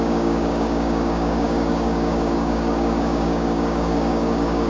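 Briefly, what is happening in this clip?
Steady electrical hum with a faint hiss, unchanging, with no other sound over it.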